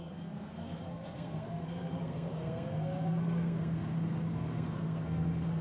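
Interior sound of a MAN Lion's Classic city bus accelerating, its MAN E2876 CNG engine under load with a steady low drone. The ZF Ecomat 6HP504C automatic gearbox whine rises in pitch for a few seconds as the bus gains speed, and the sound grows louder.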